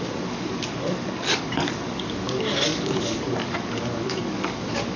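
Close-up mouth sounds of a man chewing and biting a forkful of curry chicken and shrimp, with faint wet clicks throughout and one sharp click a little under two seconds in.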